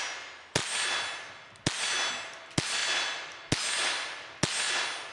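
Henry AR-7 semi-automatic .22 Long Rifle firing six shots about a second apart, each crack followed by the ringing of a struck steel target.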